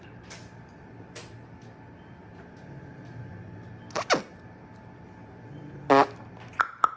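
Dog chewing a bone: scattered light clicks, then two loud sharp cracks about four and six seconds in, followed by two quick clicks.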